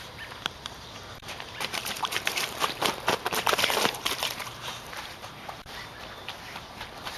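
A small child's quick, light footsteps running across grass and onto a wet plastic slip 'n slide, a dense run of slaps from about one and a half seconds in to about four and a half seconds in.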